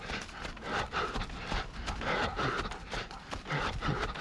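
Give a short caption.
A runner breathing hard and rhythmically at race pace, with quick running footsteps pounding throughout.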